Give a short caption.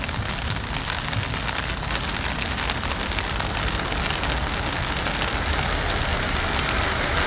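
Steady rain with cars passing on the wet road, their tyres hissing on the wet asphalt.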